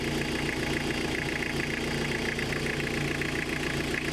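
Diesel engine idling steadily with its oil filler cap lifted off the valve cover, an even ticking clatter heard close at the open filler. This is the crankcase blow-by check for worn rings and bores: smoke or oil pushing up out of the filler would mean a worn engine.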